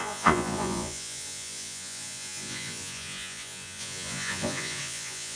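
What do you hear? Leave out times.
Kitchen faucet running steadily into a stainless-steel sink.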